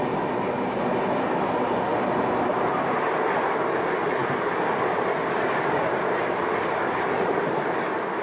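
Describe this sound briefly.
Dhauli Express passenger train running at speed, heard from an open coach door: a loud, steady rush of wheels on the rails.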